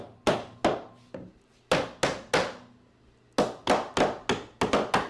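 A rubber mallet strikes a wooden sofa frame again and again, knocking the glued rail joints together on their dowels. There are about sixteen sharp knocks: a first group of seven, a pause of about a second, then a run that quickens near the end.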